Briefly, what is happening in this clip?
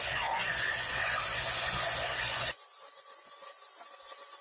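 Belt grinder grinding a steel blade: a steady rasping hiss of the abrasive belt on metal.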